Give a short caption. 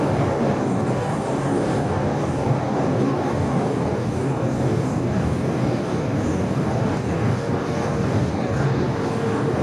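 Moscow metro 81-717/714 'Nomernoy' train running at speed, heard from inside the car by the door.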